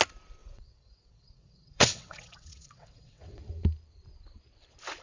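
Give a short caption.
Suppressed break-barrel pellet rifle, not CO2-powered, cocked with sharp metal clicks.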